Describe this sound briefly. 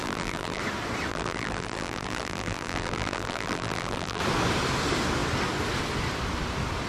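Sea surf breaking and washing against a rocky shoreline, a steady rushing noise, with wind buffeting the microphone.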